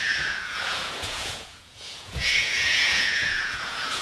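A man breathing hard in time with a floor exercise: two long, hissing breaths of about two seconds each, with a short pause between them.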